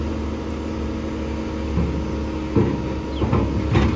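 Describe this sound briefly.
Diesel engines of a Cat 308 mini excavator and a Cat 299 compact track loader running together, a steady engine hum with held tones.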